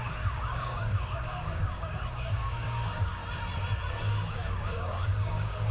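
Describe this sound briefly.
Emergency vehicle siren.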